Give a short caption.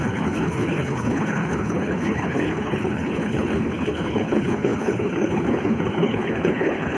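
Combine harvester running while it cuts paddy: a steady, loud engine and machinery noise from the cutting reel and threshing works.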